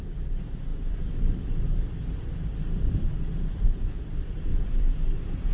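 Steady low rumble of a car driving on a rain-soaked road. About five and a half seconds in, a brief hiss of tyre spray rises as an oncoming truck passes.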